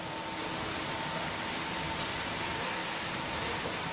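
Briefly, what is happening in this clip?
Detroit Diesel 6V92TA two-stroke V6 diesel of a 1994 Nova Bus Classic pulling away, its pitch rising and falling as it accelerates.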